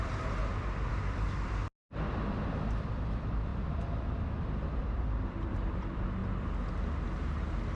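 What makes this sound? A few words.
background noise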